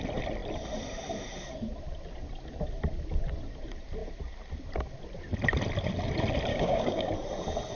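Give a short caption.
Scuba diver's regulator breathing, faint and muffled through an underwater camera housing.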